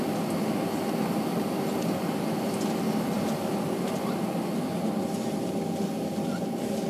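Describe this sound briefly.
Steady cabin noise inside an Airbus A321-214 taxiing, its CFM56 jet engines running at low power: an even drone with a steady hum through it.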